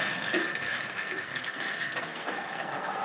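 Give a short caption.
Model railway trains running with a rake of open goods wagons, making a steady rattling clatter along the track.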